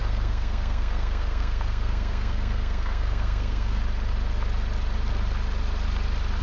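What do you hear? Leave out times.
A vehicle's engine running steadily at low revs, a constant low hum.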